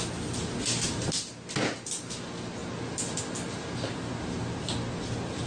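Plastic lid of a pet food storage bin being shut: a few light clicks and taps, then one sharper knock just before two seconds in. A few fainter clicks follow.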